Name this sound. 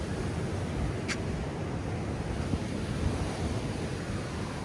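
ocean waves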